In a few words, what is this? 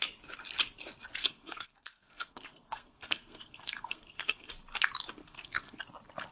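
chewing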